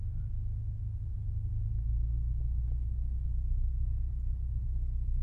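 Cessna 172M's four-cylinder Lycoming O-320 engine and propeller running at low taxi power, a steady low rumble heard inside the cockpit. It deepens and grows a little louder about two seconds in.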